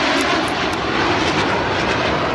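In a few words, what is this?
jet aircraft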